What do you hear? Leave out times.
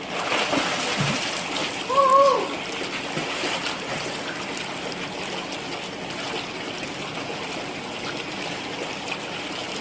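Swimming-pool water splashing and sloshing as a child swims, over a steady rushing wash of water.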